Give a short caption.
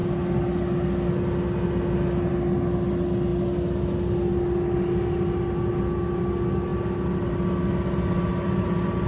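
Heavy farm machine's engine droning steadily, heard muffled inside the cab.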